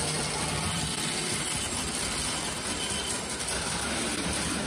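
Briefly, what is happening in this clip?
Prewar Lionel tinplate toy train running on three-rail track: a steady rumble and clatter of metal wheels, swelling in loudness several times as cars pass close by.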